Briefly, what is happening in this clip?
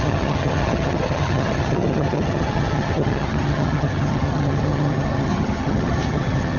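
Tracked asphalt paver's diesel engine idling steadily.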